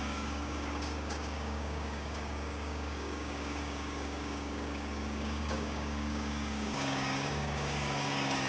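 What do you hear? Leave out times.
Kubota B2601 compact tractor's three-cylinder diesel engine running steadily while the front loader digs with a stump bucket.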